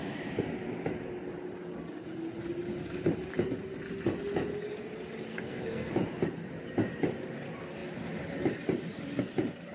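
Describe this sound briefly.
Kintetsu electric train pulling out of a station.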